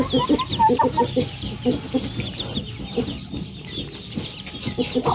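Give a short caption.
Muscovy ducklings peeping continually, with high, short, falling notes, while chickens cluck in quick runs of short calls.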